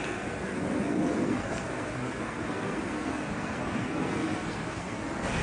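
Outdoor city street ambience picked up by a camcorder's built-in microphone: a steady rumble of distant traffic.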